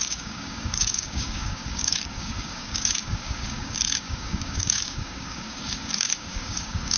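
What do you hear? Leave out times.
Small kitchen knife slicing through a bunch of spinach stems and leaves held in the hand.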